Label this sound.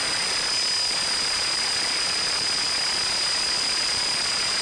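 RC helicopter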